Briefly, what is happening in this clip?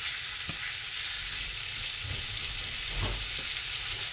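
Ribeye steaks sizzling steadily in olive oil and butter in a hot cast-iron skillet. A fork taps the pan a few times as the steaks are moved.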